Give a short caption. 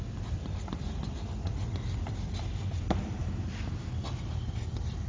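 Chalk scratching and tapping on a chalkboard as a figure and a word are drawn.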